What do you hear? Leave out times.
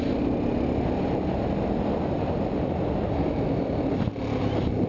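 A 2005 Bombardier DS650X quad's single-cylinder four-stroke engine running loud and close while the quad is ridden, its note rising and falling with the throttle.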